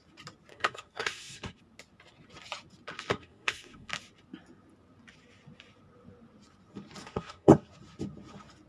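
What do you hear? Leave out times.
A deck of stiff tarot cards being shuffled and dealt out by hand: irregular clicks and snaps of the cards.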